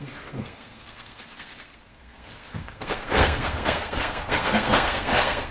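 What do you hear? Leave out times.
Two light taps.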